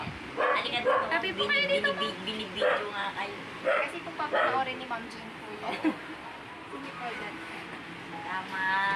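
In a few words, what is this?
dog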